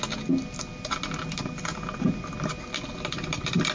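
Hand hex screwdriver tightening small screws into a carbon-fibre drone frame: faint, irregular light clicks and ticks of metal on screw and plate, with three soft knocks of the tool against the frame.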